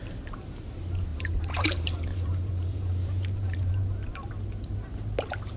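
Light splashing and sloshing as a hooked largemouth bass thrashes at the water's surface and is lifted out by hand, with a few short splashes about one and a half seconds in and again near the end, over a steady low rumble.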